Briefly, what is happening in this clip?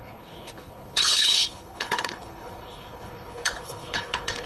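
Hand-work noises.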